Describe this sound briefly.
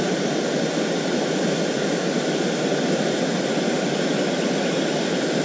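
Steady rushing of water from a small waterfall on a creek, an even hiss with no breaks.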